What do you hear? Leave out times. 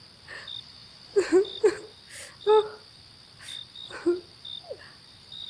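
Crickets chirping steadily in the night.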